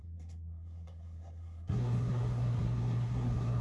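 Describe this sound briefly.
Rustling of padded camouflage coveralls being pulled on, with a few zipper pulls, over a steady low hum.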